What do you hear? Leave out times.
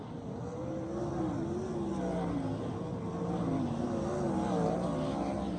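Several 410 sprint cars racing on a dirt oval, their 410-cubic-inch V8 engines overlapping and rising and falling in pitch as they rev through the turns and down the straights.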